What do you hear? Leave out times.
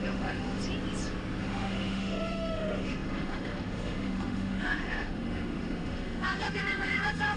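A minibus engine running steadily, heard from inside the cabin while it drives, with people's voices talking over it.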